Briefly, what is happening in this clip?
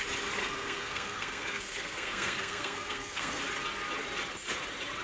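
Factory machinery noise around a robotic palletizing line: a steady hiss with a few faint steady tones and several short knocks and clanks.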